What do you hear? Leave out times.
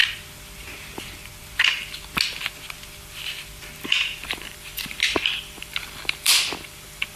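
Sharp clicks from the quick-change bit holder of a Bosch GDX 18 V-EC impact driver as a hex bit is worked in and out of it by hand, a dozen or so at uneven intervals.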